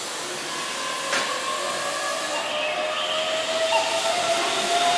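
Keihan 7200-series electric train pulling away from the platform: a steady hiss with thin motor whines that slowly rise in pitch as it accelerates, and a single click a little under one and a half seconds in.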